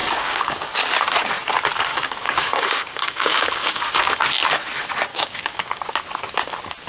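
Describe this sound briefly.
Plastic packaging of an OLAES modular bandage crinkling as it is worked out of a tight nylon first-aid pouch: a run of irregular crackles and rustles.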